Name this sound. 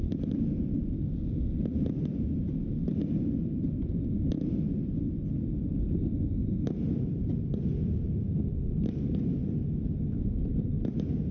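fireworks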